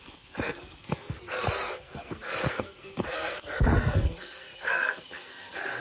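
A woman breathing hard and noisily, a breath about every second, out of breath from climbing stone steps. A heavy low thump comes about three and a half seconds in.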